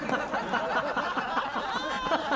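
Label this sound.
sword strike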